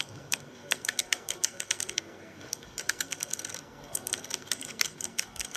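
Mechanical keyboard keys being typed in quick flurries of clicks, with two short pauses near the middle.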